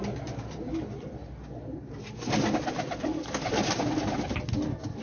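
Domestic pigeons cooing in a small room. From about two seconds in there is a louder stretch of rapid clatter and rustling that lasts a few seconds.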